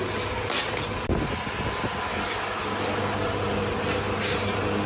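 A steady low machine hum, with a sharp click about 0.5 s in and a heavy thump just over a second in; a second steady tone joins the hum near the end.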